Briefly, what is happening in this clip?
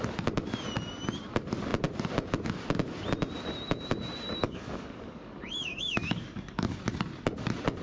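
Fireworks display.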